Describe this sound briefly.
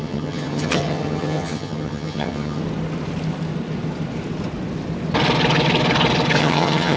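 Suzuki 60 hp four-stroke outboard motor running steadily at low speed, pushing the boat along with water rushing past the hull.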